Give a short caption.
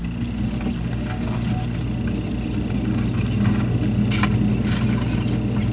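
Light, irregular pattering and ticking of day-old quail chicks moving and pecking about, over a steady low mechanical hum.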